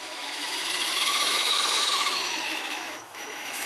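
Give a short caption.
Axial SCX10 RC crawler's electric motor and gear drivetrain whining in repeated bursts of throttle while its 3D-printed plow blade pushes and scrapes snow.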